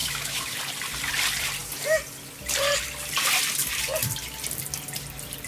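Water running and trickling steadily, with a few short squeaks about two to four seconds in; it cuts off suddenly near the end.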